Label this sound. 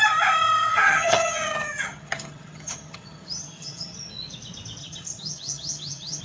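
rooster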